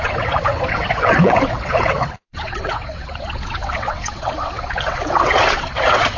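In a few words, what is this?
running water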